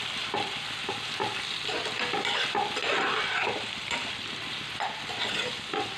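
Metal spatula scraping and knocking against a kadai as onions and tomatoes are stirred in hot oil, the knocks coming irregularly over a steady sizzle. The tomatoes are frying until soft.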